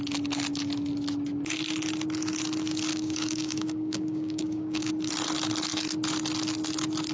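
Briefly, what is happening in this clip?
Paper rustling and crinkling from sheets of pink paper being handled and folded into a packet, full of quick small crackles and clicks.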